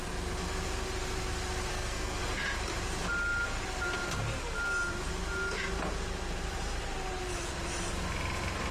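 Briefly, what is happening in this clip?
Forklift running while loading a pallet into a cargo van: a steady, slightly wavering motor whine over a deep rumble.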